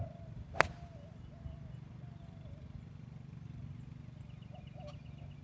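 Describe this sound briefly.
A golf club strikes the ball on a full swing.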